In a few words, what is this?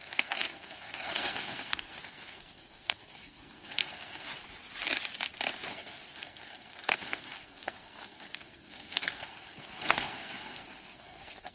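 rustling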